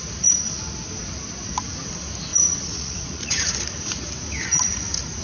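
Outdoor ambience: a steady low rumble with a few brief high chirps, two short falling calls around the middle, and a few light clicks.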